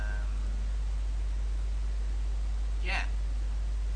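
Steady low electrical hum and hiss from the recording microphone, with a short hummed vocal sound at the start and a brief breath-like hiss about three seconds in.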